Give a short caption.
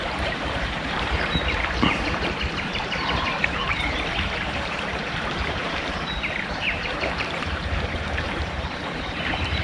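Steady rush of flowing river water, with short bird chirps now and then and some low rumble.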